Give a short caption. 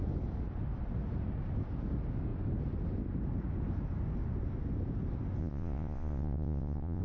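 Steady road noise of a car driving at freeway speed: an even, deep rumble of tyres on pavement mixed with wind.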